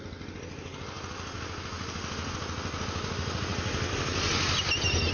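A motor vehicle's engine approaching on the road, growing steadily louder over several seconds. Near the end a high, wavering tone joins it.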